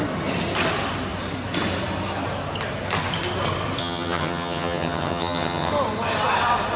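Badminton rally: several sharp racket-on-shuttlecock hits about a second apart, with brief high squeaks of court shoes on the gym floor.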